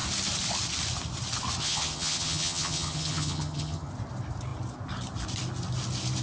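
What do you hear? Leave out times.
Two Dalmatians play-fighting.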